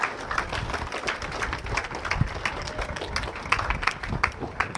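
A small audience clapping: scattered separate hand claps rather than a dense roar, which thin out and stop near the end.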